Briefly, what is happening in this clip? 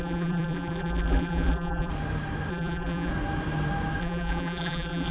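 Buenos Aires Subte metro train pulling into an underground station.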